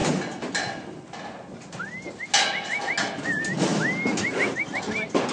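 A few dull knocks and thumps, with a bird whistling two short phrases of rising notes between about one and a half and three and a half seconds in.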